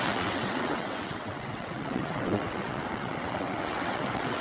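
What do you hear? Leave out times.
Lake Michigan waves breaking and washing up on a sandy shore.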